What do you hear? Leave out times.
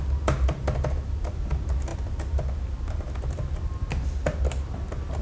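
Typing on a laptop keyboard.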